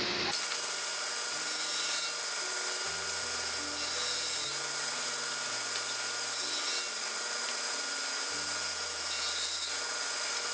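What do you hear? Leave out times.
1908 Fay & Egan table saw running, its spinning blade giving a steady whine while it cuts wooden brake blocks.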